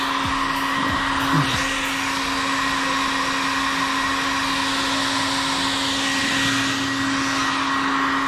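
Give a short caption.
Handheld hair dryer running steadily, an even rush of air with a constant hum, heating a vinyl motorcycle decal so it softens and lies flat over the edges and corners.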